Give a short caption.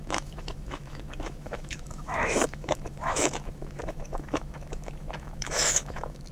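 Close-miked chewing of soft, saucy meat: many quick wet mouth clicks and smacks, with a few longer, louder wet noises now and then. A faint steady hum runs underneath.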